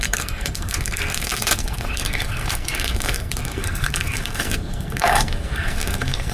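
Thin plastic Oreo biscuit wrappers crinkling and tearing as packets are ripped open by hand and the biscuits taken out, in a run of small rustles and crackles. One louder short sound stands out about five seconds in.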